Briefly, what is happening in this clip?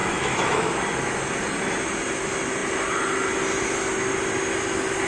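Steady electric-motor drone of a hydraulic butt fusion machine's equipment running, with one constant hum.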